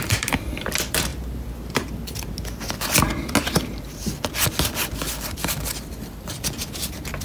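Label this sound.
booster pack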